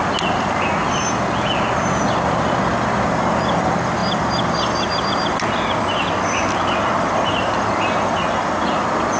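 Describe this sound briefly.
Outdoor ambience: a steady wash of distant traffic noise with small birds chirping now and then.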